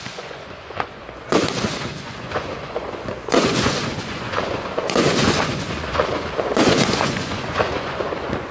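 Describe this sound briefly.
A 238-shot compound consumer firework cake firing.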